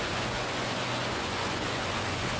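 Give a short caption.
Wind buffeting the microphone and water rushing past a boat under way, with a low, steady engine hum underneath.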